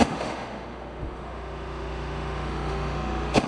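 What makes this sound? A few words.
pistol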